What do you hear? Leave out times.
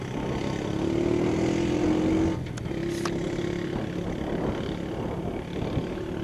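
Quad bike (ATV) engine running steadily as it is ridden away up a farm track.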